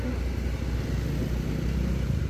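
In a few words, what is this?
vehicle horn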